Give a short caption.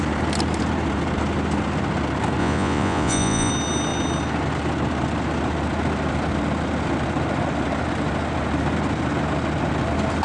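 Diesel tow truck engine idling steadily, with a few sharp metal clanks as the tow gear is rigged to a broken-down bus.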